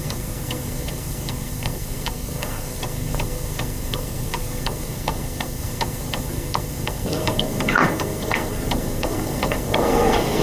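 Clock ticking steadily and faintly, with one louder brief sound about seven and a half seconds in.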